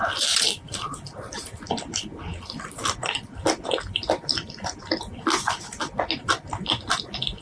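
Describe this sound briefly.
Close-miked eating of soft, creamy durian flesh: wet chewing and sticky mouth clicks and smacks in irregular bursts.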